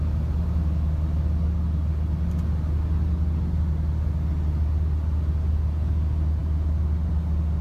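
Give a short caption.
Steady drone of a small propeller plane's engine and propeller, heard from inside the cabin.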